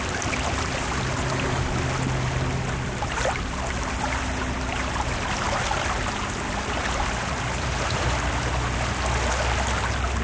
Waves gently breaking on lakeshore